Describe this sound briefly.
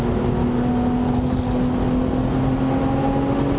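Nissan GT-R's twin-turbo V6 heard from inside the cabin under hard track driving.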